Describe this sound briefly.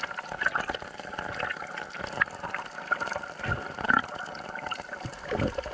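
Water splashing and gurgling around a GoPro camera in the sea.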